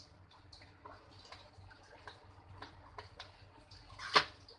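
A knife cutting steamed dhokla in a steel plate: scattered light clicks as the blade touches the metal, and one sharp clink of knife on plate near the end.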